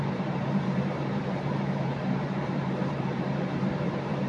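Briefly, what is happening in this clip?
A steady low machine hum with an even hiss over it, like an electric fan or air conditioner running.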